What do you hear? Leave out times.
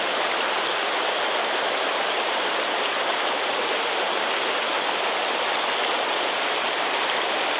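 Mountain stream rushing steadily over a rocky riffle close by, an even, unbroken rush of water.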